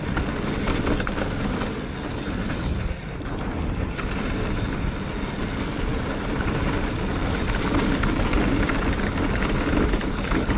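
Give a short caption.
Mountain bike riding along a dirt trail: steady wind noise on the microphone over rolling tyres, with scattered small clicks and rattles from the bike.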